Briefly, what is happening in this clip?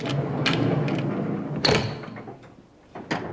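A door being unlatched and pushed open: a series of sharp knocks and clicks of bolts and latch.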